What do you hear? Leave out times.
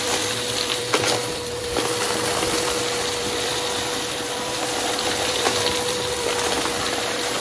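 Vacuum cleaner running steadily with a constant motor whine.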